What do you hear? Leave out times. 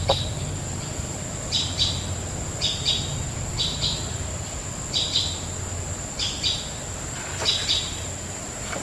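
Forest ambience.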